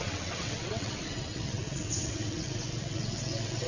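A steady low rumble like a vehicle engine, with faint voices early on and a steady hum in the second half.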